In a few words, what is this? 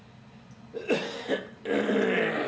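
cough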